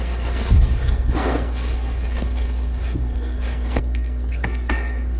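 Shop towel rustling as it is stuffed into an outboard lower unit's gearcase, then a few light clicks and knocks of the metal housing and a screwdriver being handled on a wooden bench, over a steady low hum.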